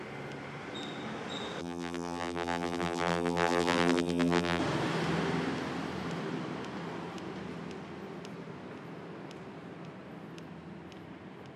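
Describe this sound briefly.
Road traffic.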